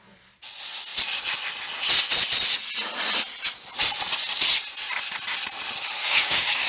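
Compressed-air blow gun blasting dust off a Honda mower engine's valve cover: a loud, uneven hiss that starts just under a second in.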